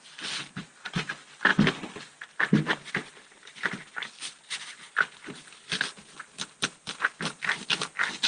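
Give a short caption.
Gloved hands kneading and rolling a wet concrete mix packed with Cheerios into a log: irregular short squishing and rubbing noises from the lumpy mix and rubber gloves.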